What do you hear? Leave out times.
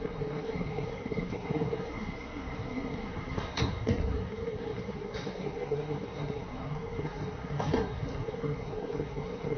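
Butter rework pump, screw feeder and conveyor running with a steady machine hum.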